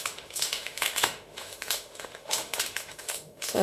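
Crinkling of a small packet wrapper handled in the fingers: irregular crackles and clicks.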